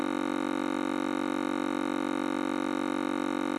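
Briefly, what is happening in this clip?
A steady, unchanging hum of several held tones, strongest low in pitch, with no breaks or changes.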